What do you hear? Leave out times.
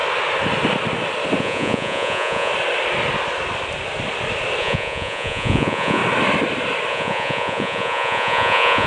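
Jet airliner engines running loudly and steadily, an even noise with no break.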